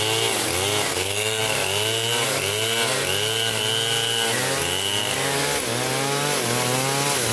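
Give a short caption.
Stihl MS 070 chainsaw, a large 105 cc two-stroke, running under load while cutting through wood. Its engine pitch rises and falls in a quick, steady rhythm throughout.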